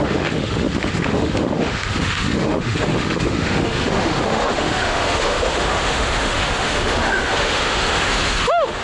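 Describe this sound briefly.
Wind rushing over the microphone, with tyre noise, as a bicycle rolls downhill on a paved road.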